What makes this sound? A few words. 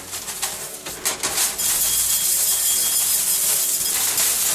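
cereal pouring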